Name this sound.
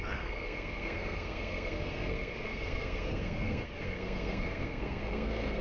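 motorcycle engine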